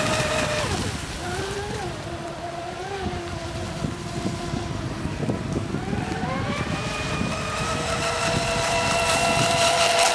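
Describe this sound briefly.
High-revving whine of an RC speedboat's SSS 3674 2075kv brushless motor and surface prop under full power on 6S, rising and falling in pitch as the boat runs its passes.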